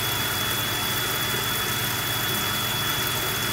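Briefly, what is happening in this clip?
Steady low hum of running aquarium equipment, with a thin high tone held constant above it.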